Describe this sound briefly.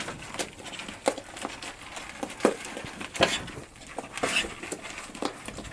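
Several goats feeding on dry corn kernels from a shallow tray: faint, irregular crunching and clicking as they eat and nose around the tray.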